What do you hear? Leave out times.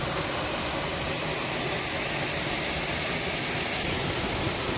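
Waterfall pouring into a rock pool: a steady, loud rush of falling water.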